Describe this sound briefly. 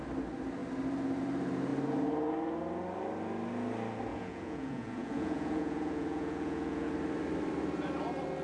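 Twin-turbocharged Ford Shelby GT350 V8 making a full-throttle pull on a chassis dyno at about nine pounds of boost.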